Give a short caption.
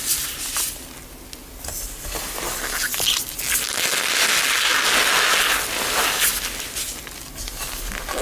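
Hands slowly squeezing and crushing cornstarch-topped gym chalk: a run of squeaky, crackling crunches as the packed powder compacts.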